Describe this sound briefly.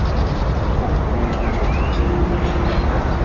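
Outdoor ambience: a steady low rumble with faint bird chirps here and there.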